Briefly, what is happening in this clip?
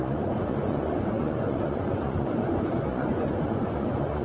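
Double-decker bus standing at a stop with its diesel engine idling, a steady rumble heard from the upper deck.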